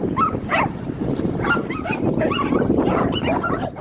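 Several dogs yipping and whining in short, high, repeated calls over a steady rough noise.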